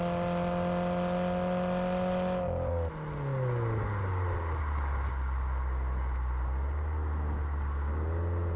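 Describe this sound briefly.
Subaru Forester XT's turbocharged 2.0-litre boxer four through an aftermarket exhaust.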